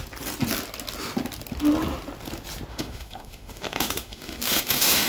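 Wrapping paper crinkling and tearing as a present is unwrapped, in irregular rustles that grow denser in the second half.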